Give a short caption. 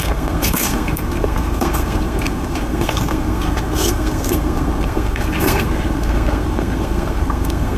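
Close-miked eating of a spicy glass-noodle seafood salad: wet chewing and smacking, broken by scattered short crunches and clicks.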